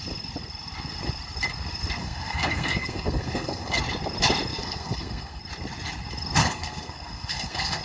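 Diesel engine of a tracked hydraulic excavator running under load as it swings and dumps its bucket, with a steady high whine over the low rumble. Scattered sharp knocks and clanks come every two seconds or so, a couple of them louder.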